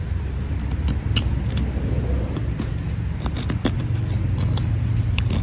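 Cruwear-steel knife blade shaving curls off an old, dry stick while carving feather sticks: a run of short, sharp scrapes and clicks, irregularly spaced, over a low, steady rumble.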